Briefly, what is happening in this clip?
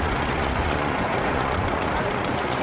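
Vintage tractor engines running steadily.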